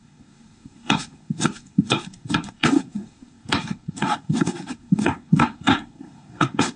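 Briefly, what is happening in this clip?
Kitchen knife chopping quickly on a bamboo cutting board.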